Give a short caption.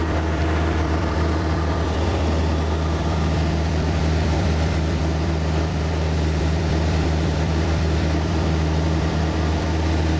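Cessna 172 floatplane's engine and propeller droning steadily in flight, heard from inside the cabin, at an even low pitch that does not change.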